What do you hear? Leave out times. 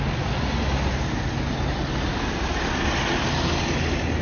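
Steady city road traffic, with cars, taxis and buses driving along a multi-lane street under a constant low engine hum.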